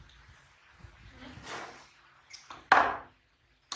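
A plastic feeding bottle knocking against and falling over onto a wooden tabletop: a few light clicks, then one sudden loud clatter about three seconds in, with another sharp knock at the end.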